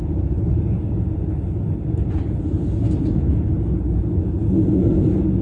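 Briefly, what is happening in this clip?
Running noise heard inside a moving passenger train carriage.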